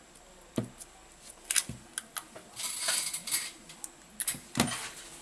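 A smartphone handled on a silicone repair mat: a few sharp knocks as it is moved, turned over and set down, with light clicking and rattling between. The loudest knock comes about four and a half seconds in.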